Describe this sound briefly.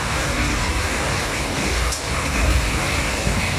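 Steady splashing hiss of a pond fountain's water jets, with wind rumbling on the microphone.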